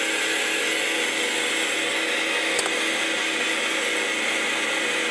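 Heavily distorted electric guitar holding a sustained chord, heard as a steady, dense, noisy drone with no new attacks.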